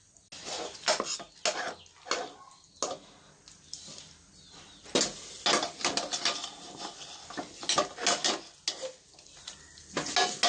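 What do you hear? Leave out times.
Steel ladle clanking and scraping against a stainless steel bowl and a pressure cooker as raw chicken pieces are scooped across: irregular metallic clatters, some sharp and loud.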